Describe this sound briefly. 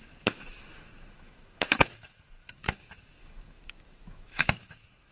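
Fireworks going off at the firing line: many sharp bangs in irregular succession as the racked tubes fire.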